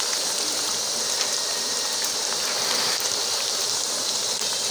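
Chicken and vegetable macaroni sizzling in a frying pan over the heat: a steady hiss with scattered small crackles and pops.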